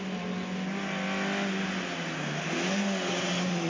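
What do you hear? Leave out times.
Suzuki Swift rally car engine revving hard, its pitch climbing and dropping back at each gear change as the car accelerates away.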